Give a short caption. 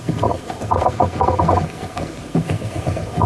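Palms rolling a lump of air-drying clay back and forth on a wooden board: soft rubbing, with groups of short pitched creaks on the strokes.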